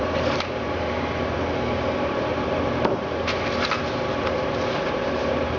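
Steady background hum and hiss, with a few light taps and plastic clicks about three to four seconds in as an e-cigarette and its plastic blister pack are set down on a table.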